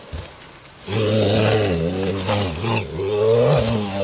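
A quarter horse groaning while rolling on its back in the dirt. One long, low, wavering groan starts about a second in and is loudest near the end.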